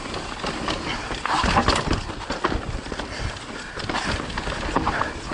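Mountain e-bike on Michelin DH22 front and DH34 rear tyres rolling fast over rough, rocky dirt: tyres crunching over rocks with irregular knocks and thuds as the bike and its suspension take the hits, over a constant low rumble.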